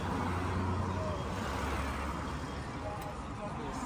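Road traffic with cars passing close by, a low engine rumble and tyre noise that swells in the first second and then eases off.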